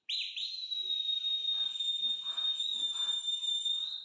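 A loud, high finger whistle: two quick rising swoops, then one long level note held for about four seconds, whistled to call the monkeys gathered around him.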